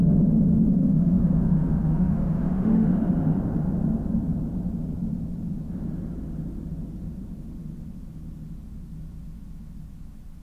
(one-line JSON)
{"title": "Genappe, Belgique - Inside the bridge", "date": "2016-04-15 13:10:00", "description": "Inside an higway bridge. Recording the expansion joint, with the intense reverberation of the trucks crossing.", "latitude": "50.62", "longitude": "4.53", "altitude": "83", "timezone": "Europe/Brussels"}